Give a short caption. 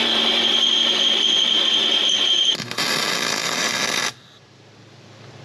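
Wire-feed welder tacking steel angle iron.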